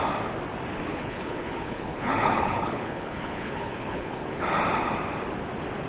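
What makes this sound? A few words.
breathing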